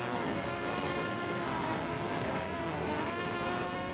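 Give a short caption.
Parrot Disco fixed-wing drone's electric motor and propeller whining with a buzz, its pitch wavering up and down with throttle.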